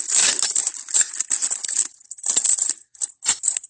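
A heap of loose metal coins, copper and silver-coloured, clinking and jingling as a hand digs through them in a wooden box. The clinks come in bursts with short breaks, and a louder clink sounds near the end.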